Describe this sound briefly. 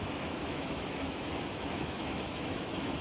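Wire-fed screw-making machines running steadily, a dense, fast mechanical clatter with a constant high hiss over it.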